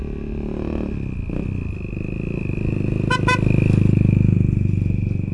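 A small vehicle's horn beeps twice in quick succession about three seconds in, while an engine running close by swells louder and then eases off.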